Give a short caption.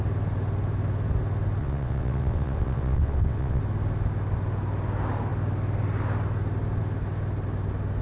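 Honda NT1100's parallel-twin engine running on the move under a steady rush of noise.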